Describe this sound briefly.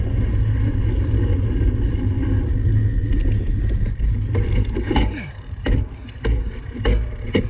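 Heavy, steady wind rumble on the microphone of a cyclocross rider's camera.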